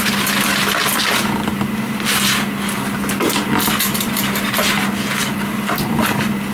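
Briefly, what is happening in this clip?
Scattered small clicks, taps and scrapes of a plastic scale model being handled and polished with compound.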